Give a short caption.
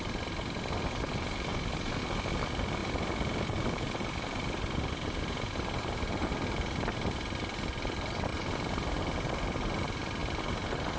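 Motorcycle running at steady riding speed, its engine hum under a heavy rush of wind on the microphone.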